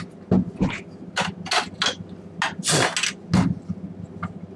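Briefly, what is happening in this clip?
Clicks, knocks and scrapes of a plastic projector casing and its parts being handled and pulled apart.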